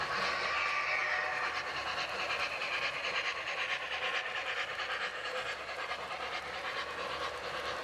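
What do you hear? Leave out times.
Three-rail O-scale model trains rolling past on the track: a steady rumble and clatter of metal wheels on the rails.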